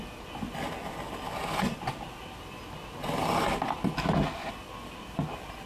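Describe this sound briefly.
A knife cutting through woven cloth fire hose on a plywood board: scattered sharp clicks and taps.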